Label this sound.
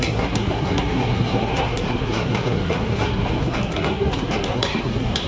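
wrench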